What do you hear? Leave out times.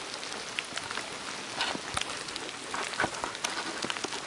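Steady rain falling, with many single drops heard as short sharp ticks close by.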